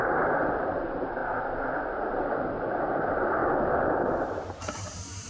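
Rolling echo of a rifle shot across the hillsides, a long rumble that fades, swells briefly and dies away about four and a half seconds in. After it only a faint low hum remains.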